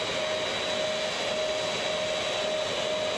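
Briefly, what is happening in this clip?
Aircraft jet engines running steadily: a continuous, unchanging noise with a steady high whine over a lower steady hum.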